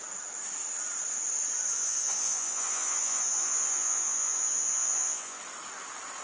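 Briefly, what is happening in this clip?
A chorus of summer cicadas droning steadily at a high pitch, swelling and easing a little.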